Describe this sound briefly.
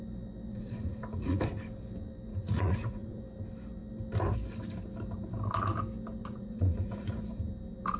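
Chef's knife cutting green beans on a plastic cutting board.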